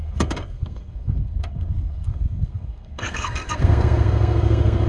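Yamaha motorcycle engine started on the electric starter: a brief crank about three seconds in, catching almost at once and settling into a steady idle.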